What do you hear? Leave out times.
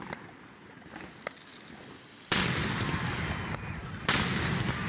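Ground fireworks going off in the road.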